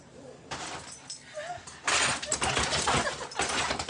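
A dog romping on canvas fabric: rustling, scuffling and knocking that start about two seconds in, after a short whine.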